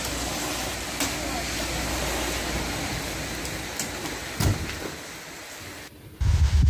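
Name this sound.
car door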